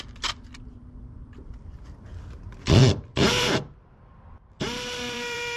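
Cordless hammer drill in hammer mode boring into brick with a masonry bit. After a few clicks and two short bursts of noise, it starts about five seconds in and runs at a steady buzzing pitch.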